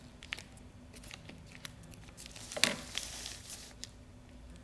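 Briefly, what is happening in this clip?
Crinkly sheet fabric being rustled and handled, with a few sharp snips and clicks.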